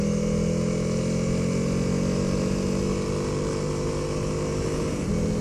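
Motorcycle engine running steadily while under way, its note sagging slightly and then briefly dipping and recovering about four and a half seconds in.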